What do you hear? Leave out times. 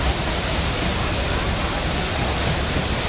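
Loud, steady rush of whitewater from the Eisbach's standing river wave, the river pouring over its step and breaking in a churning wave.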